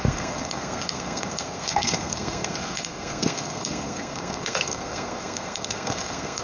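Campfire crackling, with sharp pops at irregular intervals, the loudest about three seconds in.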